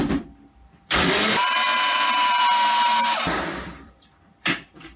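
Ninja personal blender run in one short burst to blend a yogurt, banana and juice smoothie: a few knocks as the cup goes onto the base, then the motor runs at full speed for about two seconds with its whine rising slightly, and spins down. A single knock follows near the end.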